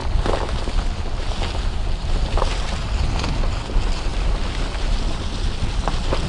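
Car driving slowly along a rough dirt track: a steady low rumble of engine and tyres with wind buffeting the microphone, and a few short knocks along the way.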